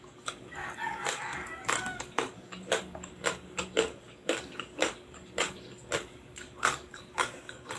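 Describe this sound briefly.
Raw white Dinurado rice crunching between the teeth.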